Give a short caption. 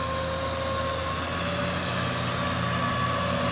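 Kubota M6040SU tractor's diesel engine running under load in a flooded paddy, growing steadily louder as it draws near, with a steady, slightly wavering whine over the engine's rumble.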